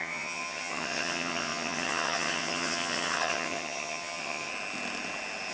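Kenwood electric hand mixer beating whipped-cream frosting in a glass bowl. The motor starts with a rising whine over about the first second, then runs steadily at speed.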